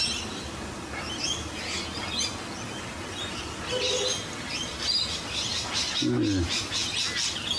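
Several birds chirping and calling, with a quick run of rapidly repeated notes in the last few seconds. A brief low voice sounds once, a little past the middle.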